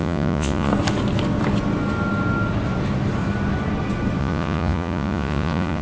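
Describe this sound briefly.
Supermarket background: a steady low hum from open refrigerated display cabinets and store ventilation.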